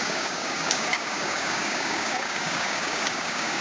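Fast-flowing creek water rushing steadily, an even, unbroken wash of noise.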